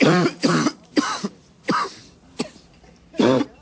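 A man coughing in a fit, a string of short harsh coughs, about seven in four seconds, some with a voiced, hacking edge.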